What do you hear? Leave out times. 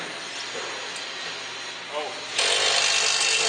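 A handheld power tool driving bolts.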